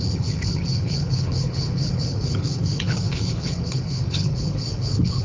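Steady, high, evenly pulsing chirring of insects over a low steady hum, with a few faint clicks and one short dull thump about five seconds in.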